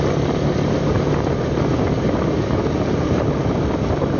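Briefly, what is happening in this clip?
Motorcycle engine running steadily at cruising speed, with wind and road noise on the mounted microphone.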